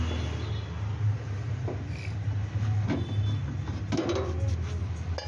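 A steady low mechanical drone, like an engine running, under the scattered rubbing and light knocks of a cloth rag being worked around the inside of a metal engine valve cover.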